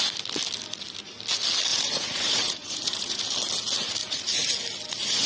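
Clear plastic wrapping on packaged towels crinkling in repeated bursts as the packs are handled and shifted, loudest near the start and about one and a half seconds in.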